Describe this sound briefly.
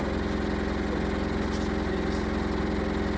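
Backhoe engine running steadily at idle.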